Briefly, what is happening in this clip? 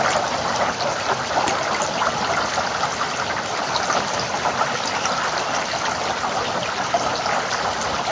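Shallow rocky stream running over stones, a steady sound of flowing water.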